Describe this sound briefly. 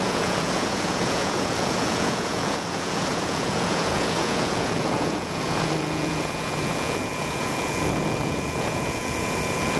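Steady whine of a radio-controlled aircraft's motor and propeller over air rushing past the onboard microphone.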